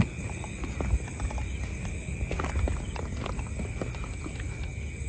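Steady high-pitched insect trilling, typical of crickets at night, with irregular light clicks and taps scattered through it, a little more often near the start.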